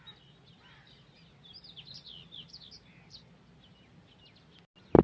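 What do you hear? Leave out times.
Small birds chirping and calling outdoors, with short quick runs of repeated notes.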